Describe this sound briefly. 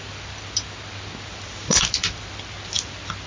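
Clicks from the pushers and crown of a Seiko V175 solar chronograph watch worked by hand.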